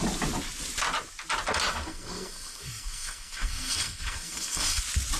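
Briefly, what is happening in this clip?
Scattered knocks and bumps with rustling among goats in a goat pen.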